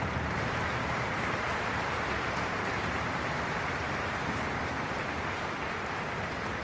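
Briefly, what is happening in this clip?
Audience applauding.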